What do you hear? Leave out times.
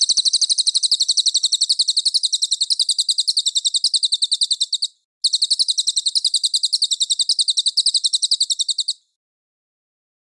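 Crested jay (cililin) singing two long trills of rapid, evenly repeated high notes.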